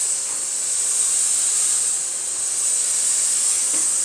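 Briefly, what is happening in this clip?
Handheld fogging machine blowing out dense fog: a loud steady hiss over a motor whine.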